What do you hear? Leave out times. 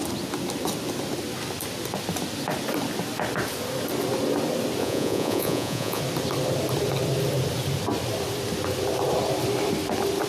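Small screwdriver clicking and scraping on the tiny screws of a spinning reel's body as they are driven in, in scattered light ticks.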